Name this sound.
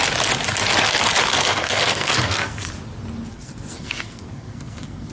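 plastic bag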